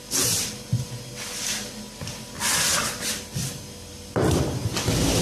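Hands scraping and pressing soft, unkneaded msemen dough out of a glazed earthenware dish into a plastic tub, in short rustling strokes. A single sharp thump comes about four seconds in.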